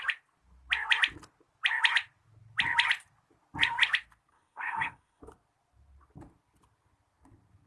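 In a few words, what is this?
quail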